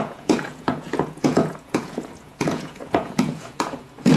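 A bare hand squishing and tossing chopped chicken dinakdakan with mayonnaise in a plastic tub: wet squelches about three times a second, with a louder one near the end.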